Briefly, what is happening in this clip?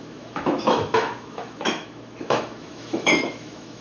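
Dishes and drinking glasses clattering and clinking as they are taken out of a kitchen cupboard and set down on the counter: about ten separate knocks, some ringing briefly.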